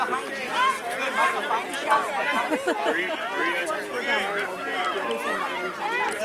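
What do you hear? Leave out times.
Many voices chattering and calling over one another, unintelligible, with high-pitched children's voices prominent among them.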